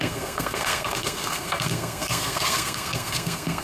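Small hard plastic parts clicking and tapping as a plastic flame accessory is pushed and worked into a toy campfire base: scattered light clicks, with two sharper ones just after the start and about two seconds in.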